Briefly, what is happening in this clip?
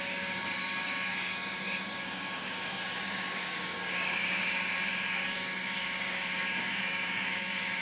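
Small electric motor of a homemade PVC-pipe water jet running steadily, a continuous electric whine whose brighter part swells and dips as the unit is handled.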